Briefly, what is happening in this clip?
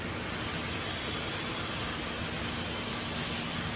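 Steady rushing hum of running industrial machinery.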